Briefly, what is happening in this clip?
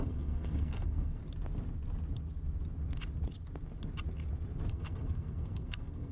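Volvo B12R bus's rear-mounted diesel engine running under way as the bus drives, heard from inside the coach, a steady low drone that grows gradually louder.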